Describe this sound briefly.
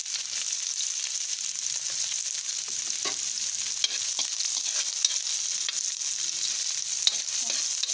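Chopped onion and garlic sizzling steadily in hot oil in a wok, being stirred, with a few sharp scrapes and taps of the spatula against the pan.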